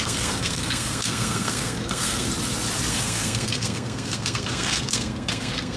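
Steady hissing fizz of water from a garden hose soaking into dry Quikrete concrete mix in a post hole, with a few light clicks.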